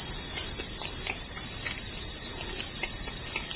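Steady high-pitched drone of a chorus of insects, one even tone that holds without change.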